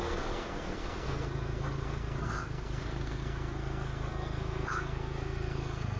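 Motorcycle engine running at low speed, heard through a microphone inside the rider's helmet. About one and a half seconds in, a rough rumble gives way to a steady, even engine hum, with a couple of faint clicks. The hum changes just before the end.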